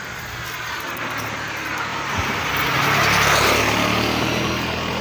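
A motor vehicle passing close by on the road, its engine and tyre noise getting louder to a peak just past the middle and then fading away. A short thump about two seconds in.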